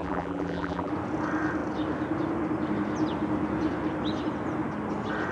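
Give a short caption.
Birds calling by a river.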